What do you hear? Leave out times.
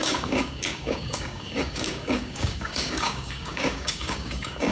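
A person eating chicken and cucumber: chewing and biting, with many short crunches and clicks at an uneven pace.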